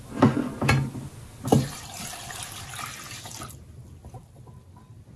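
Rice-washing water poured from a bowl into a steel pot of cut bamboo shoots, a faint splashing and dripping that dies away about three and a half seconds in.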